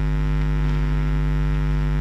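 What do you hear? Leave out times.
Steady electrical mains hum with its overtones, picked up by the recording.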